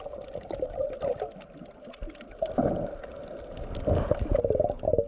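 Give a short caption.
Water gurgling and sloshing close to the microphone.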